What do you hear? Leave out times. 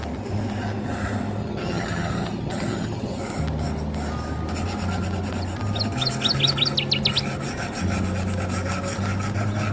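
Stylus tip scratching across an iPad screen in a series of drawing strokes.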